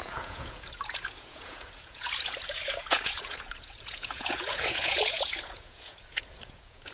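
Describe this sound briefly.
Shallow water splashing and sloshing as a pike is handled by hand at the water's edge.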